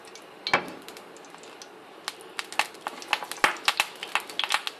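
Sliced garlic cloves frying in hot oil for a tadka, the oil crackling and spitting in quick, irregular pops that start about two seconds in and grow denser. A single knock comes just under a second in.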